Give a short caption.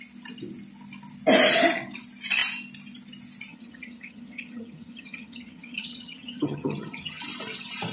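Marinated chicken breast frying in a nonstick pan on a gas stove.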